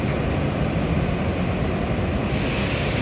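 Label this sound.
weir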